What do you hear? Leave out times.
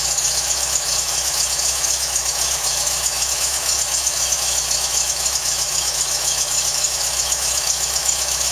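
Air-cooled 1914cc VW flat-four buggy engine running steadily on a test stand, exhausting through a chrome header and muffler.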